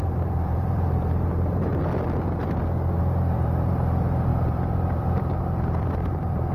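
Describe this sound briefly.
Light single-engine airplane's piston engine and propeller droning steadily in cruise flight, heard from inside the cockpit along with airflow noise.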